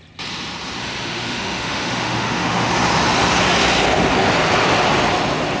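Large jet aircraft on its take-off run, a steady roar of jet engines. It starts abruptly, grows louder to a peak about three and a half seconds in, then eases slightly.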